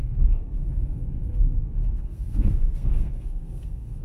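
Low, steady rumble of a car's engine and tyres heard from inside the cabin while driving slowly over cracked, patched pavement, with a couple of faint knocks from bumps in the road.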